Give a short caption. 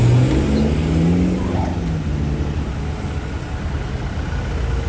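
A car's engine and road noise running steadily.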